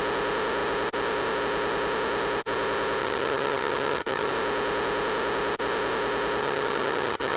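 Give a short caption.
Dense, steady drone like static or mains hum: Peppa Pig's "I'm Peppa Pig" voice clip stacked on itself so many times that no words come through.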